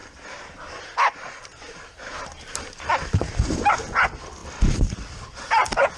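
Pig-hunting dogs barking in short, sharp barks, about seven times, as they hold a boar. Heavy thuds of the struggle come about halfway through.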